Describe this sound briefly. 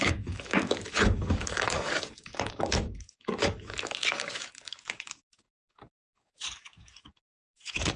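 Hands kneading and squeezing a large mass of glossy slime: rapid wet clicks, pops and crackles. They come in runs.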